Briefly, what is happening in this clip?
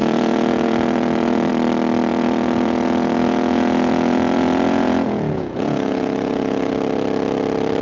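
Triumph Bonneville Scrambler 900's 900cc parallel-twin engine running through an aftermarket 'VW pipes' exhaust while riding.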